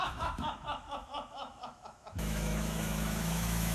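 A person laughing in quick repeated pulses, about five a second, fading away. About two seconds in, the sound cuts abruptly to the steady running of a riding garden tractor's engine.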